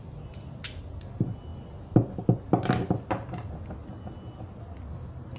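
Light metallic clicks and clinks of a steel connecting rod big end and its bearing shell being handled as the old rod bearing shell is worked out by hand, with a quick run of clicks about two to three seconds in.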